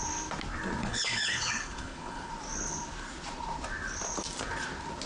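Birds calling: a short high note repeating about every second and a half, and a louder descending call about a second in. A few light clicks and taps are mixed in.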